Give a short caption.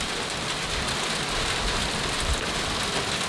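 Steady light rain hissing.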